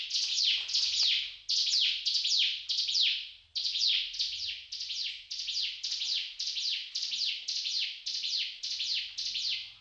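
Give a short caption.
Ciblek gunung (bar-winged prinia) singing.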